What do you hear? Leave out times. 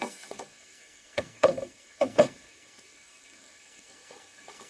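Hollow knocks of green bamboo poles striking one another and the ground as they are lifted and laid down, about a dozen irregular knocks, some in quick pairs or clusters.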